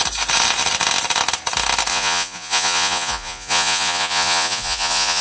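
Electric welding arc crackling steadily, with a few short breaks, as a steel plate is welded to a lower control arm.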